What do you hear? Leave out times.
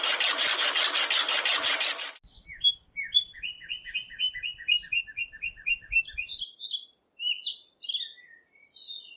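Small electric motor of a toy tractor driving a model chaff cutter's flywheel by a belt.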